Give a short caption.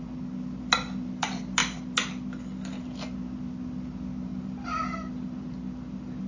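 Metal spoon clinking against a glass mixing bowl and drinking glass while thick whipped coffee foam is scraped out and spooned onto milk: four sharp clinks in quick succession, a few fainter ones, and one more later.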